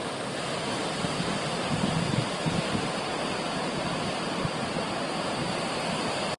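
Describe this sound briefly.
Ocean surf breaking and washing over coastal rocks, a steady rushing hiss of sea noise.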